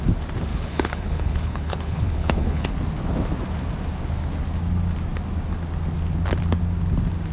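Steady rain with occasional sharp taps of heavier drops, over a low steady hum that swells about five seconds in.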